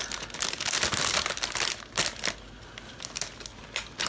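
Cellophane gift wrap crinkling and crackling as it is handled and tied at the gathered top, with irregular crackles for the first two seconds or so, a quieter stretch, then a few more crackles near the end.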